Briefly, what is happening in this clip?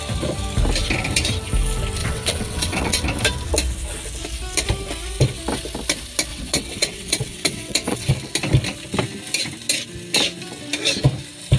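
A spatula stirring and scraping potato mash as it fries in oil in a black kadai, with many quick knocks and scrapes against the pan over a steady sizzle.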